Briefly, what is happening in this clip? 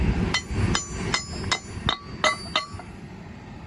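Hammer tapping a part into the rusty steel leg mounting of a Quivogne cultivator.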